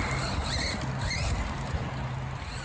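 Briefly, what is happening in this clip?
Arrma Big Rock 3S RC monster truck's brushless electric motor whining as it is driven, the pitch rising and falling with the throttle, over a low rumble of tyres and drivetrain.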